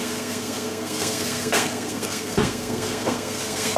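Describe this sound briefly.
Working commercial kitchen noise: a steady hum with scattered knocks and clatter of pots, utensils and cupboard doors, about five sharp ones.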